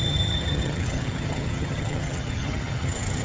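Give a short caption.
Ambulance engine running as it pulls away and drives off, a low steady rumble.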